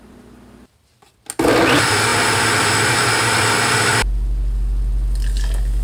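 Vitamix blender running at speed, blending a thick green smoothie, for about three seconds before it cuts off. A steady low hum follows for about two seconds and then stops.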